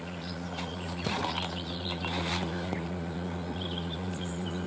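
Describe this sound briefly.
Outdoor ambience.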